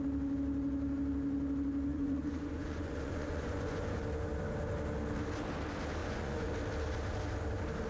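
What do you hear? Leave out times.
Ultralight amphibious gyroplane in flight: its engine and propeller drone steadily and loudly.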